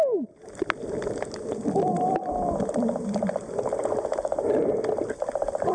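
Underwater sound of scuba breathing through a regulator: exhaled bubbles burbling in a fast flutter, with moaning tones that rise and fall. The sound drops away briefly about half a second in.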